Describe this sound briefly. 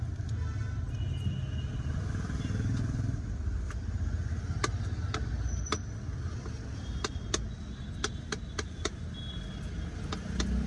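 Steady low rumble of street traffic.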